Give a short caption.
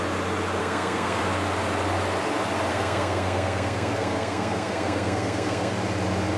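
Engines of heavy SMV transport tractor units running with a steady low drone as they drive slowly past in a convoy.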